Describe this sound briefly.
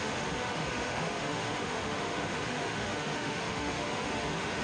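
Steady loud drone of running machinery with several steady tones.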